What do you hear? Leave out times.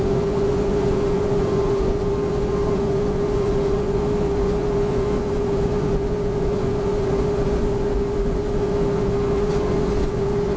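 Cab noise of a heavy truck cruising at highway speed.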